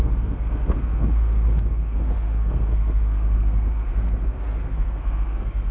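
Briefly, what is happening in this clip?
Volkswagen Golf 7 GTI Clubsport's turbocharged 2.0-litre four-cylinder heard from the rear through a Friedrich Motorsport 76 mm cat-back exhaust with front silencer, while driving. It holds a steady cruising drone under road and wind noise.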